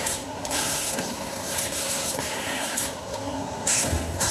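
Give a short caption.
Automatic creasing-rule cutting machine running: a steady motor hum, with short hisses of compressed air and sharp clicks repeating all through as its pneumatic cutter chops the rule into pieces.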